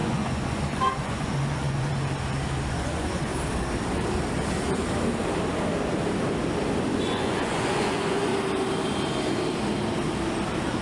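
Steady noise of dense, slow-moving interstate traffic: car and truck engines and tyres, with a brief short tone about a second in.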